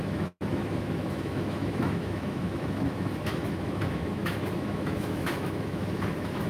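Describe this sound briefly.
Indesit tumble dryer running: a steady motor and drum hum under the rumble of tumbling laundry, with irregular light clicks and taps as items strike the turning drum.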